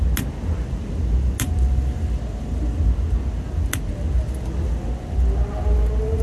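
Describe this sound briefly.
Small bonsai trimming scissors snipping shoots off a conifer.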